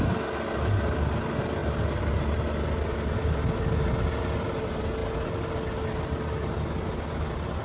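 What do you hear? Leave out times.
Kubota M6040 SU tractor's diesel engine running steadily.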